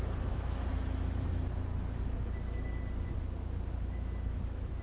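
A steady low rumble of outdoor noise, with a faint thin high tone coming and going in the second half.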